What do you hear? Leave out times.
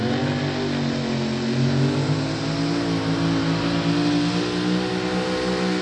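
Multi-engine heavy modified pulling tractor at full throttle under load.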